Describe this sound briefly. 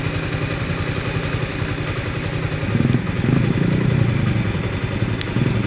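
Motorcycle engine running steadily at idle.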